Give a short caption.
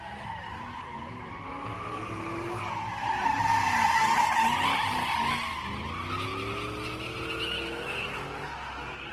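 Pickup truck doing a burnout: tyres screeching as they spin on the pavement while the engine revs up and down repeatedly.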